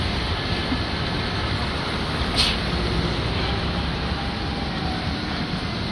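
Steady rumble of city street traffic, engines and tyres, with a brief hiss about two and a half seconds in.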